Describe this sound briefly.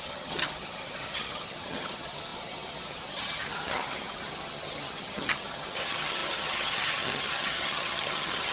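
Tap water running from a spray faucet onto chopped napa cabbage in a plastic tub, with wet splashing and scattered soft knocks as the cabbage is tossed and handled in a plastic colander.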